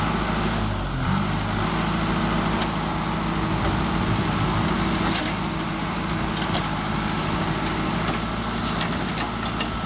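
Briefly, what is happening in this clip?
JCB 3DX backhoe loader's diesel engine running steadily under load as the backhoe arm digs, with a few faint knocks scattered through it.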